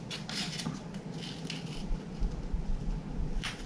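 A sheet of construction paper being folded and creased by hand: faint, short paper rustles and scrapes, with a sharper crisp one near the end.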